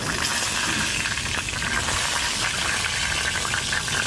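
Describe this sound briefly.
Meat sizzling as it roasts over a campfire, with crackling pops from the fire.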